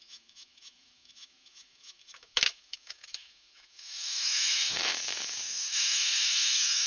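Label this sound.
file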